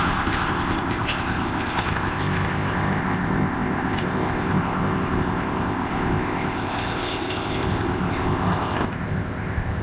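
Steady mechanical hum and hiss with a faint low drone, dropping in level about nine seconds in. One sharp snip of scissors cutting a spider plant runner about four seconds in.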